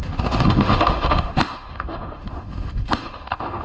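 Dry reeds rustling and crackling as a person pushes through them on foot, with two sharp snaps about a second and a half apart.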